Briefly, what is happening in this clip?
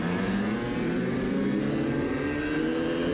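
Two-stroke moped engine revving, its pitch climbing and dropping again over and over as it accelerates.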